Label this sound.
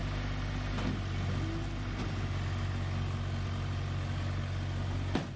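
skid steer engine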